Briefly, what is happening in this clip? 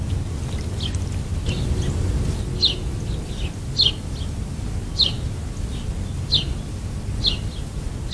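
Small songbird chirping over and over in short, high chips at uneven intervals.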